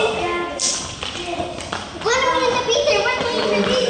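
Young children's high voices calling out and chattering, with one sharp tap about three quarters of a second in.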